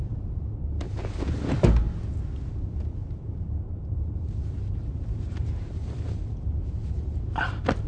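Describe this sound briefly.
Steady low rumble of a moving train's carriage interior.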